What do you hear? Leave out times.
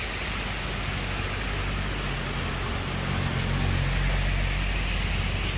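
Cars and motorcycles driving through shallow floodwater, tyres splashing and throwing up sprays of water over a steady rushing hiss.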